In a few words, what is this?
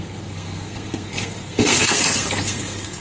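icy snow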